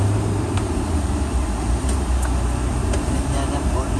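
Steady low rumble of a car's engine and road noise heard from inside the cabin while driving through city traffic.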